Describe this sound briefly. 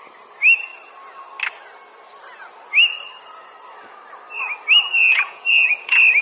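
European stonechat calling: short rising whistles alternating with hard clicking notes.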